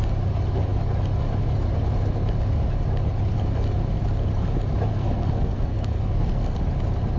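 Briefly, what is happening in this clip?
Polaris RZR 900 Trail side-by-side's twin-cylinder engine running steadily under way over rocky trail, heard from inside the open cab, with scattered faint knocks and rattles from the rough ground.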